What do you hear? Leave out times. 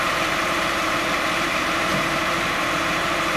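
Backhoe loader's diesel engine idling steadily.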